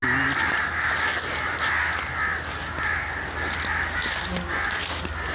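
A continuous, pulsing chorus of bird calls, with footsteps crunching on dry grass and leaves.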